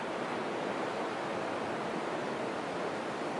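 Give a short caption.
Low surf of the Sea of Japan breaking and washing up a flat sand beach: a steady rush of waves that swells and eases slowly.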